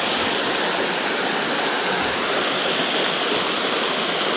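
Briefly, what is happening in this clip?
Small rocky mountain stream rushing and splashing over boulders in a steady, even rush of water.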